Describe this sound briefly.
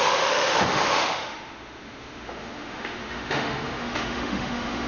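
Workshop background noise: three short bursts of hissing noise.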